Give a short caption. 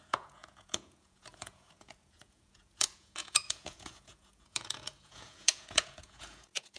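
Thin plastic water bottle crinkling and scratching as hands cut and handle it, with irregular clicks and rustles.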